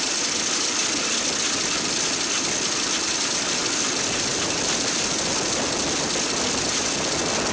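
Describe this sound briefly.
DL2 motor draisine travelling along the rails, its engine running steadily together with the noise of its wheels on the track.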